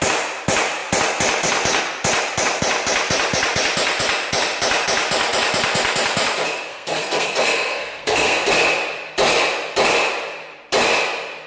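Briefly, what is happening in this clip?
KJ Works Colt Hi-Capa gas-blowback airsoft pistol fired shot after shot, each a sharp crack as the slide cycles.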